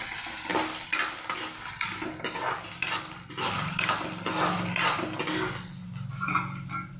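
Steel spatula scraping and stirring whole spices and dried red chillies frying in a little oil in a metal kadai, about two strokes a second, stopping about five and a half seconds in. The spices are being lightly roasted, not burnt, before they are ground into masala.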